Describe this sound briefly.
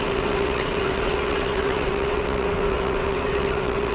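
InterCity 125 (HST) diesel power car running at a station platform: a loud, steady engine sound.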